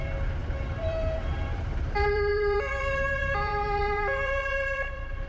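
Two-tone emergency-vehicle horn (German Martinshorn) sounding its alternating two notes: four notes, low-high-low-high, about 0.7 s each, starting about two seconds in. A fainter two-tone horn sounds briefly at the start, over a steady low vehicle engine rumble.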